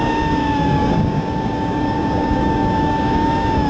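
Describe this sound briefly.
Eachine X220 FPV racing quadcopter's brushless motors and propellers whining under flight, heard from its onboard camera.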